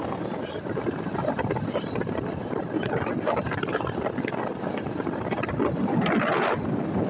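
Royal Enfield Hunter 350's single-cylinder engine running steadily at highway speed under wind rush on the microphone, with a brief louder rush about six and a half seconds in.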